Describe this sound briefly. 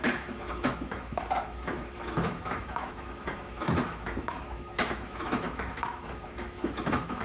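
Table tennis balls fed by an iPong Pro robot, bouncing on the table and hit back as backhands with a Stiga Pro Carbon carbon paddle.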